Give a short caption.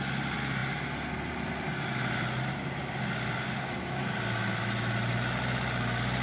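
Kubota L1-285 tractor's diesel engine running steadily while hauling a trailer load of timber.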